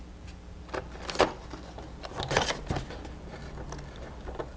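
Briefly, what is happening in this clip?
Irregular small clicks and taps of a hand screwdriver and fingers on plastic as small screws are driven into a model plane's plastic landing-gear mount.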